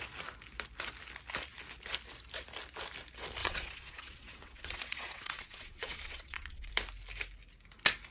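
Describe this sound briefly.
Scissors snipping and crunching through stiff dried-slime skins, with a dense run of sharp crinkling crackles.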